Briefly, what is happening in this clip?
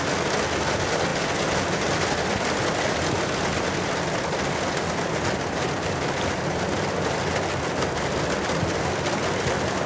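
Debris flow in a glacial gully: a steady rush of muddy water and rock, with many small knocks of stones clattering along in it.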